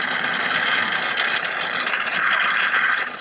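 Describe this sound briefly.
Jeweller's torch flame hissing steadily while soldering a jump ring onto a sterling silver pendant.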